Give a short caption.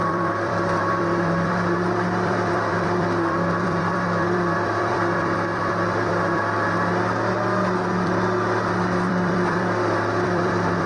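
New Holland Boomer 50 compact tractor's diesel engine running steadily at working speed, driving a PTO-powered three-blade Sidetrax SM150 rotary cutter that mulches tall grass and brush.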